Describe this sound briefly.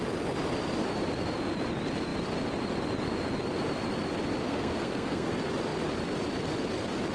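Dacia Logan driving at steady speed: a steady rumble of road, engine and wind noise, with a thin high whine that drifts slowly up and down in pitch.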